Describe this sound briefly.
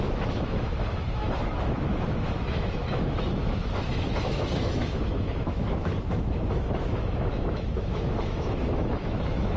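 Express passenger train running along the line, heard from aboard a coach: a steady rumble of wheels on the rails with a continual clickety-clack of rail joints.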